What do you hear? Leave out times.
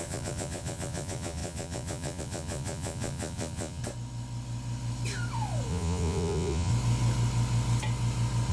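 Electric hydraulic pump of a Bonny Doon press running with a fast, even pulsing hum while the ram presses the copper bracelet.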